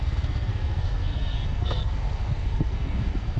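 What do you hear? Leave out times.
Motorcycle running steadily while riding, heard from a camera mounted on the bike, with a heavy low rumble.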